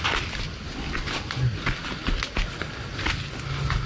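Footsteps on a dirt footpath: about six or seven uneven steps over a few seconds, each a short scuffing tap.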